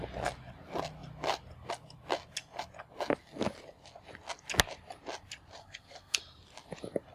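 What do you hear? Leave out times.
Close-up chewing and crunching of raw cucumber slices, with many irregular crisp crunches and wet mouth clicks in quick succession.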